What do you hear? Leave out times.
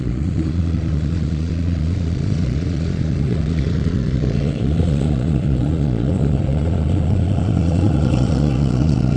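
Engine of a zero-turn riding lawn mower running steadily while mowing.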